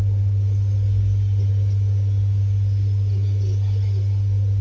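A steady low hum that does not change, with faint background noise.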